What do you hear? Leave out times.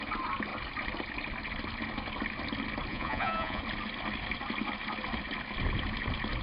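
Water from a U-siphon's outlet pipe pouring in a thin stream into a tub of water, splashing steadily as the siphon starts to draw.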